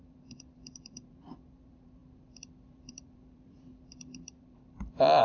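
Computer mouse clicking faintly: a scattering of quick clicks, several in close pairs like double-clicks, as anchor points are placed in a vector drawing program. A low electrical hum runs underneath, and a brief voice sound comes just before the end.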